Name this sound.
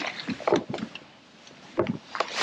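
fish splashing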